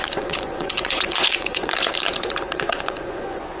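Clear plastic candy bag crinkling as it is handled, a run of irregular crackles that dies away about three-quarters of the way through.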